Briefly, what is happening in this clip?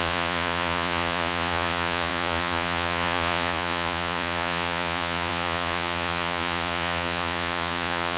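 Steady, unbroken rushing hiss, even in level, like static or running water, with no distinct events in it.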